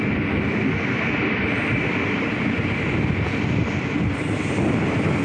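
Passenger train running at speed, heard from an open coach window: a steady rumble of the coach on the rails, with wind buffeting the microphone. The sound cuts out for a moment right at the start.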